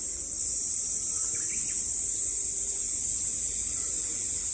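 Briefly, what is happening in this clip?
Steady high-pitched insect chorus that keeps on without a break, with a few faint ticks beneath it.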